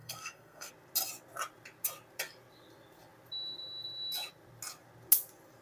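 Metal spatula stirring in a kadai, clinking and scraping against the pan in a string of sharp, irregular clinks while whole spices and asafoetida fry in oil.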